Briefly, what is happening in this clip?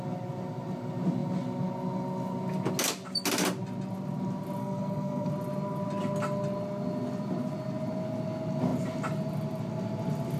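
NMBS AM62 classic multiple unit heard from the cab while running, with a steady rumble and a traction-motor whine that climbs slowly in pitch as the train gains speed.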